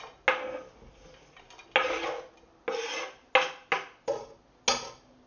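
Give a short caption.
Chopped herbs and vegetables scraped off a bamboo cutting board into a pot.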